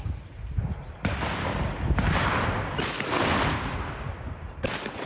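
Shotgun firing at clay targets: sharp reports about a second in, about three seconds in and near the end, with a loud rushing noise between them.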